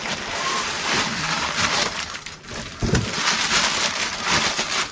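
Cardboard box and packaging being opened and handled to get a radio transmitter out: continuous rustling and crinkling, with a knock about three seconds in.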